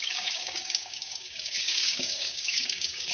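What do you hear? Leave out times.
Tap water running and splashing over a clear plastic food container as it is rinsed by hand, starting suddenly a moment in.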